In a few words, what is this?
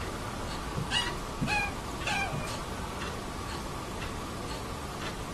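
kitten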